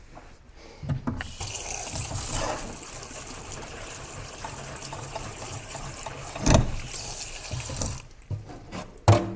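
Kitchen tap water pouring onto cooked pasta shells in a plastic colander in a stainless steel sink. The hiss starts about one and a half seconds in and stops a couple of seconds before the end. There is a knock about six and a half seconds in and a louder knock near the end.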